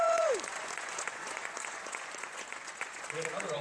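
Audience applauding, with a loud, held "woo" cheer at the start that falls away after about half a second.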